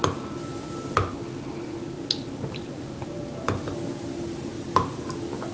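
Small, sharp wet clicks from the mouth as fingers tug at dental floss tied around a tooth, about five of them at irregular intervals of roughly a second, over a faint steady hum.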